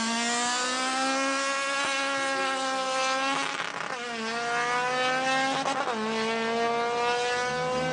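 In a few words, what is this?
car engine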